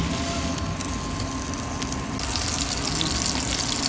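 Ground-beef burger patties sizzling as they pan-fry in butter, a steady crackling hiss that grows clearly louder about halfway through.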